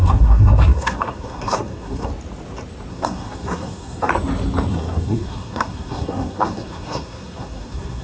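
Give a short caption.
Close-miked chewing and wet mouth sounds of a person eating rice and roast chicken by hand, with crisp crunches as he bites into raw cucumber.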